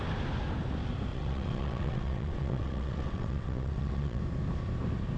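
Wind buffeting the microphone on a moving motorcycle, over the steady drone of its engine.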